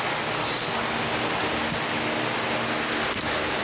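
A screwdriver prying the lid off a small can of valve grinding compound, with a couple of sharp clicks a little over three seconds in, over the steady hum of a shop fan.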